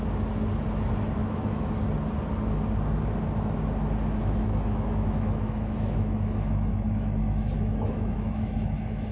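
Container ship under way close by, its engines a steady low drone with a constant hum.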